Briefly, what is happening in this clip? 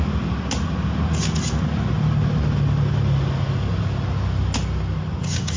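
Desoldering pump at work on a circuit board.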